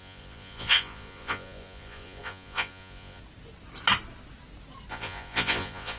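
Scattered sharp clicks and taps of metal parts being handled while a replacement video head drum is fitted into a Philips N1700-type video recorder mechanism. The loudest click comes about three and a half seconds in, followed near the end by a run of smaller clicks.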